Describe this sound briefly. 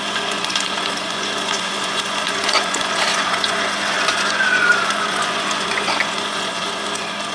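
Channel-catfish fish cakes deep-frying in a frying pan of oil: a faint steady sizzle with scattered small crackling pops.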